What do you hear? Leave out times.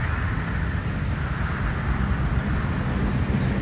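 Outdoor dawn ambience: scattered short bird chirps and quick trills over a steady low rumble and hiss, like distant traffic or machinery.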